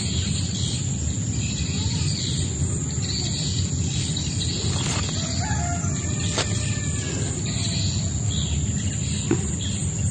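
Outdoor rural ambience: a steady high-pitched drone of insects with faint bird calls past the middle, and one short light knock as corn ears are handled in a plastic crate.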